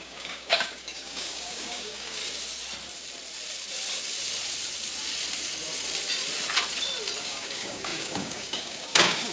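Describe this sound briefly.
Kitchen sounds: dishes clinking in a washtub with a few sharp knocks, over food sizzling in a frying pan.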